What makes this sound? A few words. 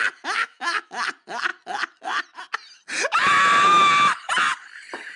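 person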